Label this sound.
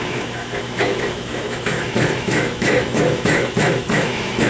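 nut on thread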